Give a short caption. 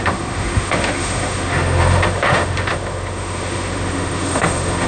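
JCB 3DX Ecoxcellence backhoe loader's diesel engine running, its note swelling in spells as it works the backhoe arm and bucket in sand, with scattered sharp knocks.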